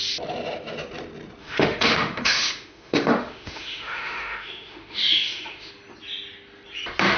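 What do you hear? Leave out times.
Utility knife scraping as it scores a thin black sheet.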